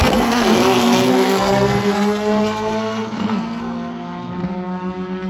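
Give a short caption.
Drag racing car's engine revving hard and racing off, its pitch rising as it pulls away down the strip and fades with distance.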